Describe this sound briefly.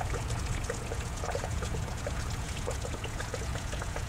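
A stream of water pours and trickles into a small pond, with a steady splashing and many small plinks.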